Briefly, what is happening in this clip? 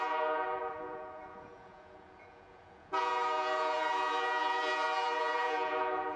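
Multi-chime train air horn sounding a chord in a string of long, loud blasts.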